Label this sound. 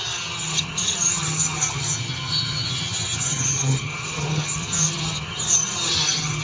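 rotary tool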